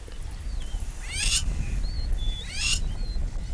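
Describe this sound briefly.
Wild birds calling over a steady low rumble.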